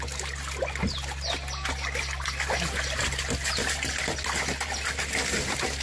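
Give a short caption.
River water splashing and sloshing irregularly as a person chest-deep in it gropes among submerged tree roots.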